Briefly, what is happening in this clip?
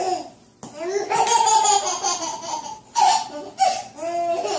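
Baby laughing in repeated high-pitched bouts, with short breaks between them.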